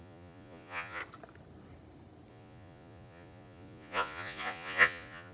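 Hands handling a red plastic retractable dog leash and its paper tag: a couple of light clicks about a second in, then a quick cluster of clicks and rustles about four and a half seconds in.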